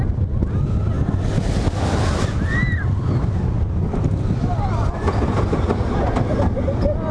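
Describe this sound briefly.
Wind buffeting the microphone over the rumble of The Big One's steel roller-coaster train running on its track.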